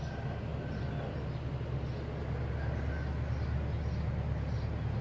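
Steady low background rumble with faint, short, high-pitched chirps recurring irregularly about once a second.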